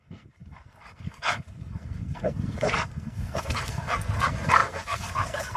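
Dogs barking and yapping in quick short bursts while two German Shepherds play-fight, the calls coming faster from about halfway through. Wind rumbles on the microphone underneath.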